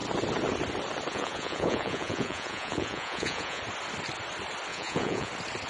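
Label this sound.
wind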